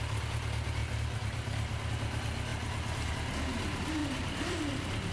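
Yamaha Diversion 900's air-cooled inline-four engine idling steadily.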